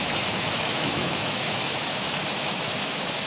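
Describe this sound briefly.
Steady rain hissing.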